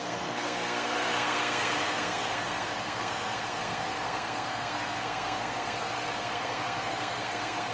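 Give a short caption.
2001 Carrier 5-ton air conditioner running: a loud, steady mechanical hum with a low drone and a steady whine.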